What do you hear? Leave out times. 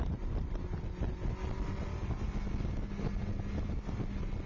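A Toyota MR2 Spyder's mid-mounted 1.8-litre four-cylinder engine driven hard in an autocross run, heard loud from the open cockpit.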